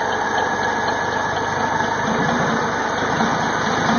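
Clark forklift's engine running steadily with a rapid, even firing beat as it carries a heavy load forward. It gets a little louder and heavier about two seconds in.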